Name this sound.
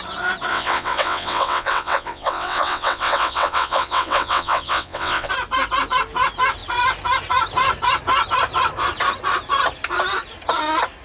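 chicken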